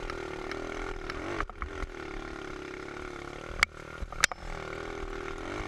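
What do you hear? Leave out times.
Honda XR70 pit bike with an 88cc big-bore kit and race cam, its single-cylinder four-stroke engine revving up and falling back again and again as it is ridden hard on a dirt trail. Wind rumbles on the helmet-mounted microphone, with frequent knocks and rattles over the bumps.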